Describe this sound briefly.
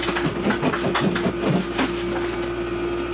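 Knocks, clicks and plastic rattling as a mini-split indoor head unit is lifted onto its wall bracket and its line set pushed through the wall, over a steady hum.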